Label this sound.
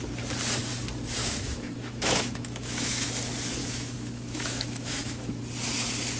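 hay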